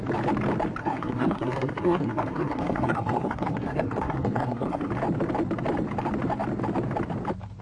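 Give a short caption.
Horse-drawn carriage travelling fast: hooves and rattling wheels in a dense clatter.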